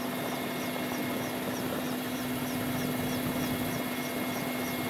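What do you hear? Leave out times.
Military helicopter in flight heard from inside the cabin: the steady whine of the turbine engines and the fast, even beat of the rotors.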